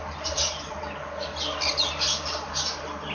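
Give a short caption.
Small caged parrots chirping and squawking.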